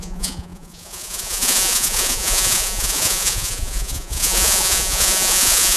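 Plastic sheeting wrapped around a clay statue rustling steadily, starting about a second in, with a brief dip about four seconds in.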